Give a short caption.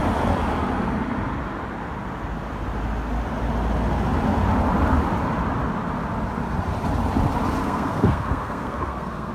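About five cars passing one after another on a road, each a swell of engine and tyre noise that rises and fades away.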